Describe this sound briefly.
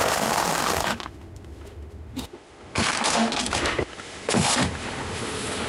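Car tyre rolling onto objects and crushing them under its weight.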